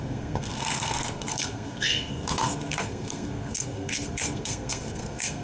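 Paper and small craft supplies being handled on a cutting mat: soft paper rustling with a scattered series of small clicks and taps.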